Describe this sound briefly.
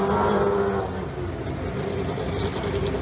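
Honda V12 of a 1991 McLaren MP4/6 Formula One car revving hard several times, its pitch rising and falling with each blip.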